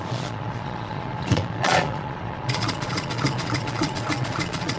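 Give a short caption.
Electric sewing machine stitching around the clear vinyl edge of a bookmark.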